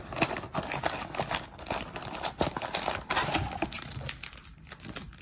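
Wrappers of trading card packs crinkling as the packs are pulled out of a cardboard blaster box, with the cardboard flap rustling. Irregular crackles throughout, easing briefly about four and a half seconds in.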